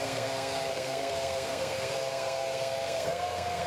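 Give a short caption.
McLaren MP4-23 Formula One car's Mercedes-Benz 2.4-litre V8 running steadily at a high, whining pitch.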